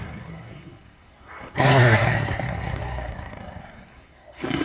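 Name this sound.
tiger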